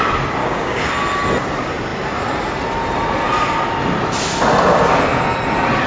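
Steady machinery noise of an automated car body shop with industrial robot arms at work. A short hiss comes about four seconds in, followed by a louder surge of noise.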